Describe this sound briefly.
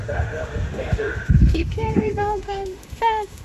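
Hoofbeats of a horse cantering on a soft dirt arena.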